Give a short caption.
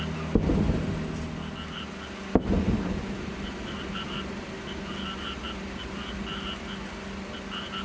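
Distant aerial firework shells bursting.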